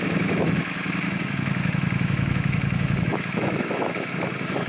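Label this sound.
motorcycle engine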